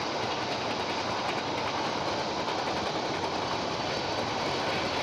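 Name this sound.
train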